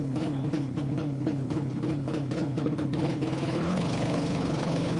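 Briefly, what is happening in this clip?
Modified 200 cc sleep-engine drag bikes.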